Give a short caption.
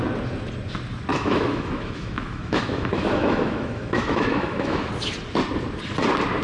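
Tennis serve and rally on an indoor hard court.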